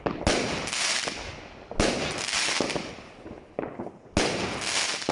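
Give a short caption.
Multi-shot consumer firework cake firing.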